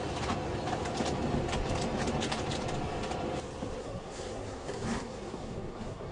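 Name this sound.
sleeping bag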